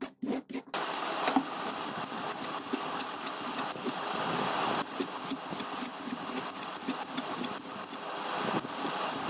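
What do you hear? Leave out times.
Steel knife blade stroked back and forth on a whetstone.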